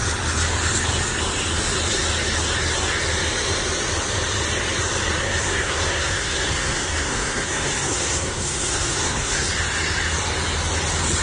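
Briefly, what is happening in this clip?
A garden hose spray nozzle jets water onto a K&N pleated air filter, rinsing the cleaner out of it, a steady hiss of spray.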